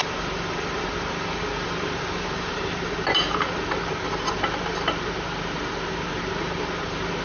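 Cutting noise from a milling machine machining aluminum angle stops abruptly at the very start. After that, a steady low hum carries on under a few light scratches and ticks between about three and five seconds in, from a steel scriber drawn around a template on a blued aluminum plate.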